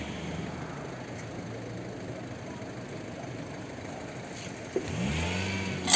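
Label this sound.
level-crossing bell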